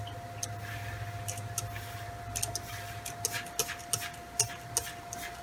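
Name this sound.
spray bottle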